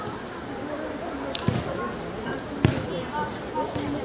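A football being kicked twice on an artificial-turf pitch, two sharp thuds about a second apart, over distant voices of players and spectators.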